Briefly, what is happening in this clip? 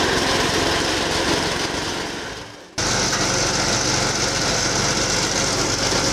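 Small single-cylinder petrol engine running steadily under load, driving a homemade grain thresher as guinea corn (sorghum) heads are fed through it, with the threshing drum rattling.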